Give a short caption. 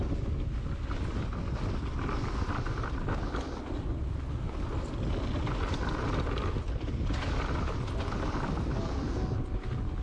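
Wind rushing over a chest-mounted camera's microphone as a mountain bike rides down a bike-park trail, with tyre noise and scattered knocks and rattles of the bike over rough ground.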